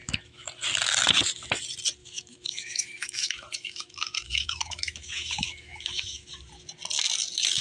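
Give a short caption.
Printed paper cover insert of a DVD case being torn up and handled by hand: a run of irregular ripping and crinkling bursts with short pauses between them.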